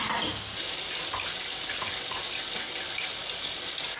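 Kitchen mixer tap running steadily into a stainless steel sink while potatoes are peeled under the stream. There is a short clatter at the start and a few light clicks. The water sound cuts off suddenly near the end.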